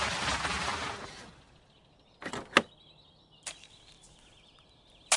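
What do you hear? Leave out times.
A Citroën car settling to a stop on gravel.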